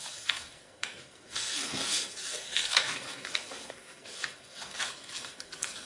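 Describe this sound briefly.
A sheet of origami paper being folded and creased by hand: irregular rustling and crinkling, with sharper swipes as fingers press along the folds.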